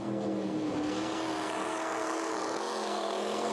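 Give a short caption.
Lifted mud truck's engine revving hard, its pitch rising and falling as it churns through the mud pit, over the rush of mud and water flung from the big tires.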